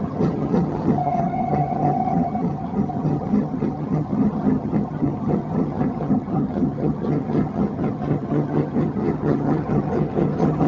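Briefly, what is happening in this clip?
LMS Fowler 3F 'Jinty' 0-6-0 tank engine working a passenger train, its exhaust beating in a fast, even rhythm.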